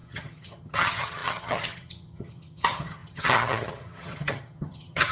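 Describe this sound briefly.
A fork stirring and tossing raw chicken pieces through seasoning in a bowl: wet squishing and scraping in irregular strokes, several in a row.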